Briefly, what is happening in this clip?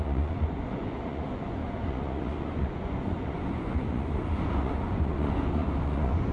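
Bombardier R179 subway train, with Bombardier MITRAC IGBT-VVVF AC traction motors, running between stations.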